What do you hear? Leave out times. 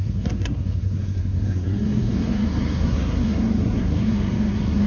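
Can-Am Outlander ATV engine idling.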